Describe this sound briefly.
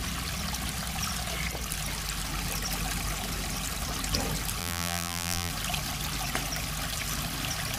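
River water flowing steadily, with a few faint crackles from a small wood fire.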